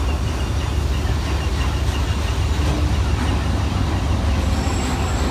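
Freight train of enclosed autorack cars rolling past, a steady low rumble of steel wheels on rail.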